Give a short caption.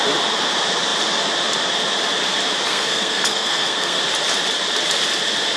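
Steady outdoor forest ambience: a constant, even high-pitched insect drone over a soft hiss.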